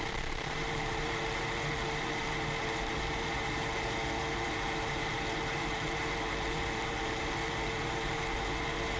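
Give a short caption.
Ultralight aircraft engine and propeller running up to takeoff power.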